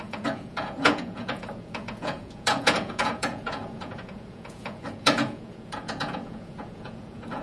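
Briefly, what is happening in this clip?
Spanners clicking and scraping against a brass compression fitting as it is tightened onto a copper fuel line.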